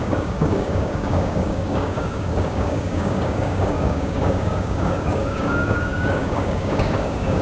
Howling escalators, Hradčanská
Howling escalators in Hradčanská metro station.
25 June 2011